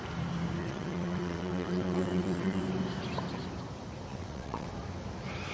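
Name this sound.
bird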